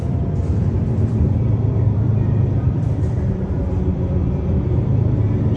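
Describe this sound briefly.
Cabin noise of an Otokar Kent C-12 diesel city bus under way: a steady low engine and road rumble.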